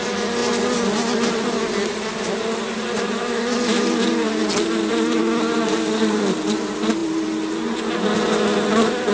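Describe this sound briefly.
A swarm of bees buzzing steadily, many overlapping hums that waver slightly in pitch, with no break.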